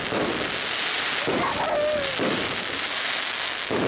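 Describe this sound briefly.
Fireworks display.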